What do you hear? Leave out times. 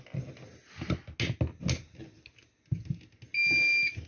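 Uninterruptible power supply (UPS) alarm beeping.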